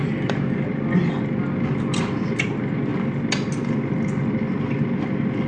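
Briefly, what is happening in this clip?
Tortilla chips scooping through thick cheese dip in a ceramic bowl, with a few sharp crackles of chips snapping, over a steady low hum.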